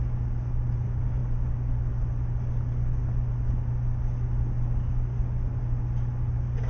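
Steady low hum under an even hiss of room noise.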